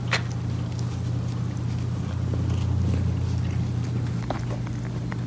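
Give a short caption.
Calico mother cat licking and chewing, small wet clicks over a steady low hum.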